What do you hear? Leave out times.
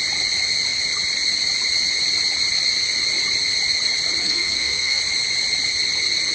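Dense chorus of crickets and other night-singing insects: steady, unbroken high-pitched trills at several pitches at once.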